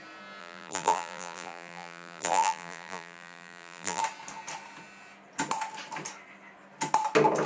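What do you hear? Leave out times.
Hand-pumped caulking gun squeezing silicone along a PVC ceiling edge.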